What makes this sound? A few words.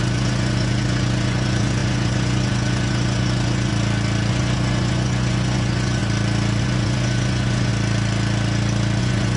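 lawn mower engine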